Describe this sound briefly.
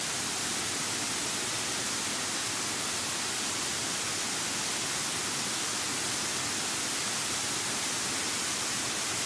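A waterfall rushing steadily: an even, unbroken hiss of falling water.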